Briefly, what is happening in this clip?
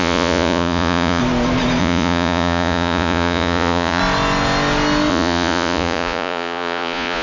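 Race car engine heard from inside the cockpit, revving up and dropping back repeatedly as it shifts gears and brakes.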